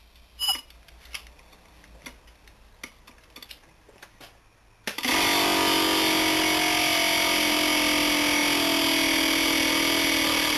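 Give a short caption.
Bulgarian-made Bulkon hermetic refrigerant compressor.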